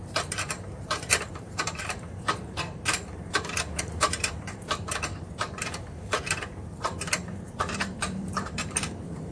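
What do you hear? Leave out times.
Ratchet wrench clicking in quick, uneven runs of strokes as an alternator bolt is tightened to lock in the new fan belt's tension.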